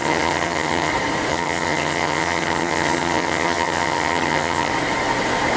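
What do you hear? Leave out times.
Steady mechanical hum with a faint, even high whine: a machine running in the background.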